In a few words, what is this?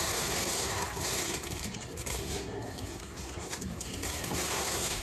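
plastic bag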